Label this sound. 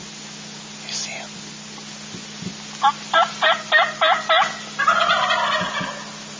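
wild turkey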